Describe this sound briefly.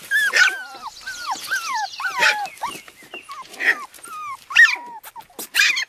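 Cockapoo puppy whining and yelping: a string of short, high cries that fall in pitch, broken by a few sharper, louder yelps.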